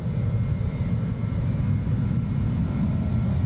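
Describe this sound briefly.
Boeing 737-800's twin CFM56-7B turbofans at takeoff thrust through the takeoff roll.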